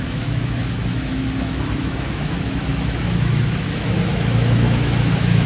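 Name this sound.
engine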